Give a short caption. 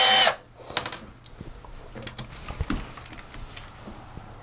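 Cordless drill/driver with a Phillips bit backing out plastic toilet-seat hinge bolts.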